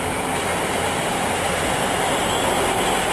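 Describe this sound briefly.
A pair of Class 444 Desiro third-rail electric multiple units moving slowly past under caution.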